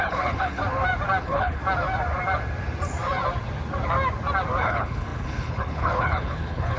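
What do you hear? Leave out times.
Geese honking, many short calls repeating throughout, faint over a low steady rumble.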